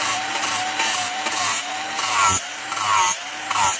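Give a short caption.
Cordless angle grinder sanding wooden boards.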